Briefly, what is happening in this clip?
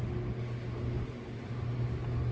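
Rooftop refrigeration condenser fans running with a steady low hum, including a newly installed three-phase condenser fan motor now turning in the correct direction after two of its leads were swapped.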